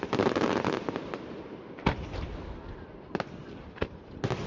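Aerial firework shells bursting: a quick volley of sharp cracks, a heavy boom about two seconds in, a couple of single cracks, then another rapid volley near the end.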